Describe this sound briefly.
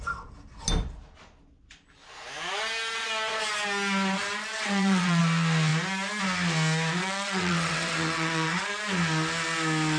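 Cordless power tool cutting into a fibre-cement floor sheet.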